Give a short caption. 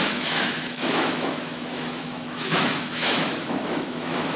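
A long knife cutting the bones out of a large grouper's belly fillet on a cutting board: a series of short scraping strokes as the blade slices through the flesh along the bone.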